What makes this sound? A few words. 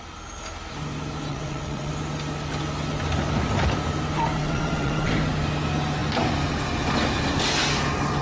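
garbage truck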